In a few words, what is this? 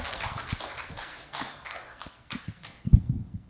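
applause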